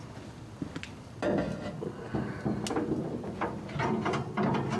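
A sharp metal clank about one and a half seconds in, then irregular scraping and clinking of the wire cooking rack in a Camp Chef 18-inch Smoke Vault smoker as ribs are laid on it.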